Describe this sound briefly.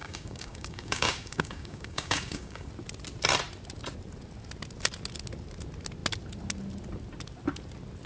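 Small handling sounds of fitting a phone screen protector: scattered sharp taps and clicks of plastic and glass on the phone and desk.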